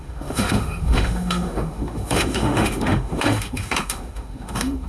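Scattered knocks and rattles of stored tools and household items being handled and moved, about half a dozen separate knocks, over a low steady rumble.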